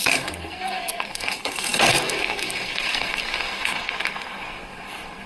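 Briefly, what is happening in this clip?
Mountain bike being manoeuvred on an icy, gritty car park: tyres crackling and scraping over the ice, with a few sharp knocks.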